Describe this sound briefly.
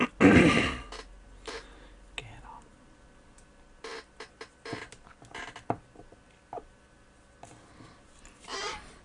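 Small parts being handled and fitted by hand: light scattered clicks and taps as nuts and screws go onto a small motor mount.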